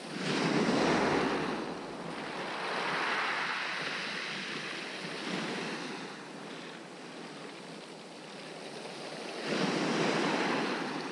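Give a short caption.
Sea waves breaking on a shingle beach.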